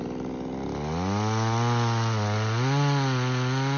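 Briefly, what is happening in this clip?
Two-stroke chainsaw making a felling cut at the base of a tree. It idles and blips briefly.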